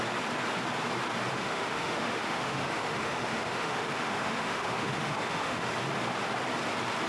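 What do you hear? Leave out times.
Shallow freshwater creek running steadily over rocks, close to the water surface.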